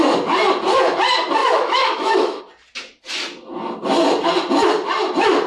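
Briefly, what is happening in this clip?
Hand saw with a wooden frame cutting through a board. It makes rapid back-and-forth strokes in five runs with short breaks between them.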